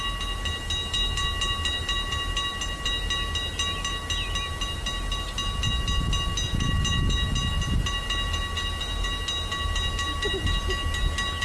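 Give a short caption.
Railroad grade-crossing bell ringing continuously with rapid strikes.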